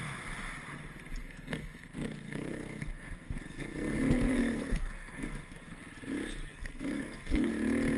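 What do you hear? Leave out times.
Enduro motorcycle engine heard from the rider's helmet, revving up hard in repeated throttle bursts and dropping back between them, about eight surges in all.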